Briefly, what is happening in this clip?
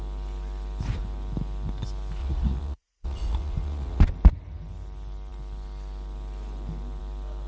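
Steady electrical mains hum with a ladder of evenly spaced overtones.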